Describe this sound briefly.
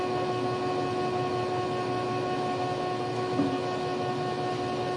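Shop vacuum running steadily, its hose and wand drawing dust and debris out of an old truck seat's coil-spring frame.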